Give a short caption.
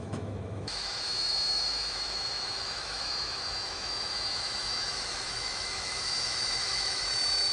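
Jet airliner's engines running as it taxis on the runway: a steady rushing noise topped by a high whine.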